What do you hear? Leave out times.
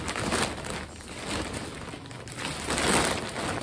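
Clear plastic vacuum-storage bag crinkling and rustling in several surges as bulky bedding is pushed and squeezed into it by hand.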